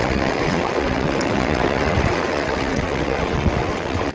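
Wind buffeting the microphone over the wash of the sea against the rocks, a steady noisy rumble that drops away suddenly near the end.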